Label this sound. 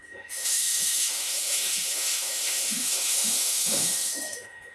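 kitchen faucet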